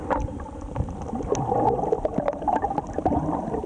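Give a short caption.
Muffled underwater noise recorded by a submerged camera: a murky, gurgling wash of water sound, broken by frequent sharp clicks and knocks.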